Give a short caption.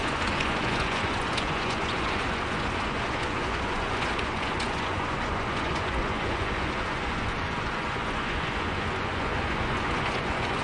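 Steady rain falling, an even hiss with individual drops ticking through it.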